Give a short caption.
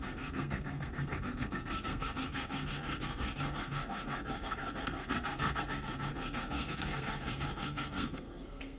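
Sharpening stone on a KME guided sharpening system rasping in quick, light back-and-forth strokes along the CPM 20CV steel edge of a Spyderco Yojimbo 2, working to knock down the burr.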